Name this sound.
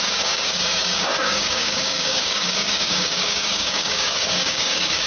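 frying food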